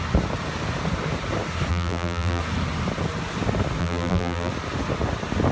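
Steady low rumble under rushing wind and rain noise, with many light scattered knocks, in a storm.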